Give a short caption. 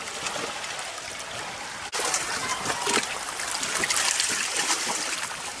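Choppy water splashing and lapping, with a steady hiss of wind and water.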